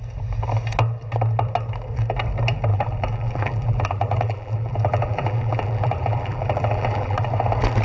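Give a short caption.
Bicycle riding noise picked up by a handlebar-mounted GoPro: a steady low rumble of road vibration and wind on the camera.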